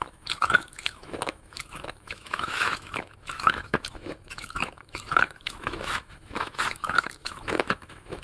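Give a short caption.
Someone biting and chewing broken clay shards: a dense run of sharp, brittle crunches.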